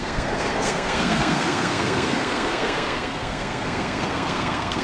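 Surf washing onto the beach, a steady rush of breaking waves that swells slightly about a second in.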